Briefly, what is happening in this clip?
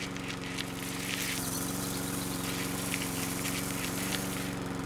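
Small DC electric motor of a homemade miniature sunflower-seed dehulling machine switching on, rising in pitch, and running with a steady hum. Sunflower seeds poured into the hopper rattle through it in three spells as they are hulled.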